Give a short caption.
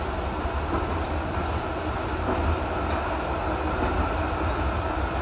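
Electric interurban tram running along street track: a steady rumble of wheels on rails and running gear.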